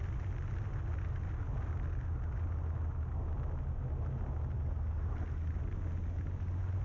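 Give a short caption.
Yamaha FJR1300A motorcycle riding at speed: a steady, heavy wind rumble on the mounted action-camera microphone, over engine and road noise.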